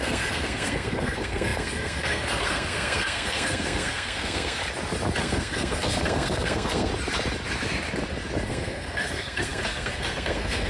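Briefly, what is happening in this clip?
A mixed freight train of tank cars, covered hoppers and boxcars rolling past, its steel wheels clattering steadily over the rail joints.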